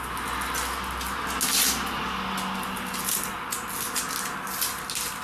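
Dry onion skin crackling and rustling as it is peeled and scraped off the bulb with a small kitchen knife, in a few short scrapes, the loudest about two seconds in.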